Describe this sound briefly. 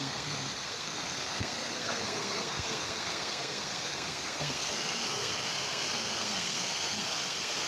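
Small waterfall pouring over rock into a pool: a steady rushing of water with faint voices underneath.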